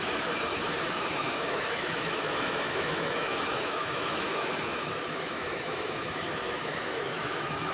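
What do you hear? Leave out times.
Handheld hair dryer running steadily, blowing hot air into a frost-covered freezer compartment to melt the ice.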